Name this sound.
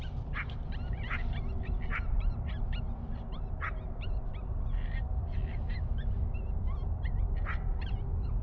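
animal calls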